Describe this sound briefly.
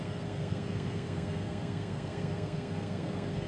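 Steady roar inside the cabin of a McDonnell Douglas MD-83 airliner on approach: its rear-mounted Pratt & Whitney JT8D turbofans and the rush of air over the airframe.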